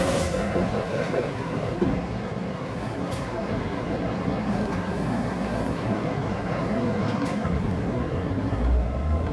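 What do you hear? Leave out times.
MTR M-Train metro car pulling away from a station.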